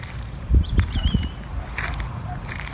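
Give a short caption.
Footsteps on dry, rough ground.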